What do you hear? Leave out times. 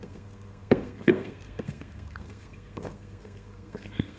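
Hands mixing and scooping rice with wet gravy on steel plates.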